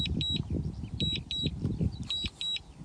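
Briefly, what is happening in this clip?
DJI Air 2S remote controller beeping its return-to-home alert.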